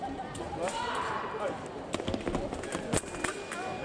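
A sabre fencing exchange: a quick run of sharp clicks and knocks from footwork and blade contact, the loudest just past three seconds. Right after it comes a steady high tone from the scoring machine signalling a hit.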